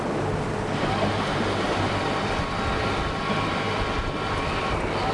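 Steady sea ambience from a boat: waves washing and breaking against rocks, with wind.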